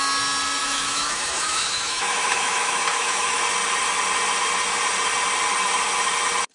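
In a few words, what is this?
table saw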